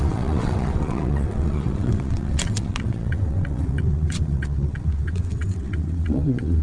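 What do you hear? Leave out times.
Road and engine noise heard from inside a moving car on a highway, a steady low rumble.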